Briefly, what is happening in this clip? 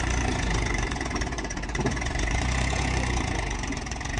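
Eicher 380 tractor's diesel engine labouring under heavy load as it hauls a loaded trailer through deep sand, front wheels lifting. The engine speed rises and falls unsteadily.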